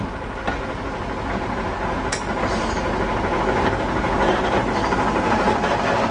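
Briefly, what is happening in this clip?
Passenger coaches rolling slowly past, with a few sharp knocks from the wheels over rail joints.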